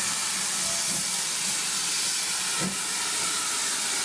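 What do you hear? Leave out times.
Steam locomotive 1501, a GWR 1500 class pannier tank, hissing steam steadily while standing at a platform.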